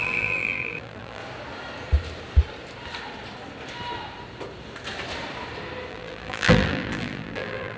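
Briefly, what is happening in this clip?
Live ice hockey game sound in an arena: sticks and puck clacking, blades scraping and players' voices over the crowd's din.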